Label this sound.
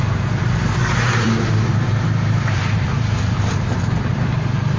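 vehicle interior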